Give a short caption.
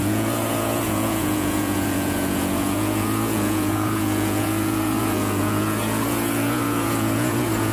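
Yamaha Raptor 350 ATV's single-cylinder four-stroke engine pulling hard up a steep, wet climb.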